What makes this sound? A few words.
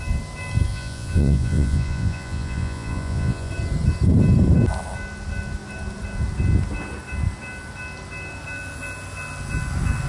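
wind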